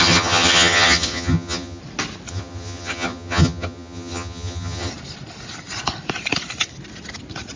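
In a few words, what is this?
card pack wrapper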